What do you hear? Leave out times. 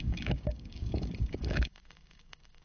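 Muffled underwater water noise against an action-camera housing.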